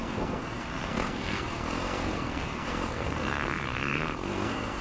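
Honda CRF450R Works Edition's single-cylinder four-stroke engine running on a motocross lap, the revs rising and falling as the rider works the throttle through the ruts.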